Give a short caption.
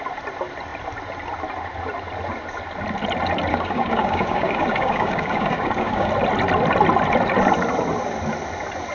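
A surface-supplied diver breathing underwater.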